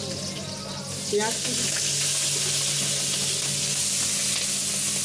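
Chicken pieces sizzling in hot oil and spice paste in a pan as they are stirred, cooked without water; the sizzle grows louder about two seconds in, with a few light knocks from the stirring.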